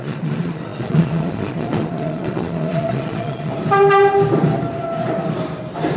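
New York City 7-line subway train (R188 cars) rolling over track joints, with scattered wheel clicks and a steady whine. A single short horn toot comes about three and a half seconds in and is the loudest sound.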